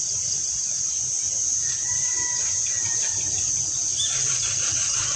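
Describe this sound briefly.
Myna birds calling in bouts of falling whistles and rapid clicking rattles.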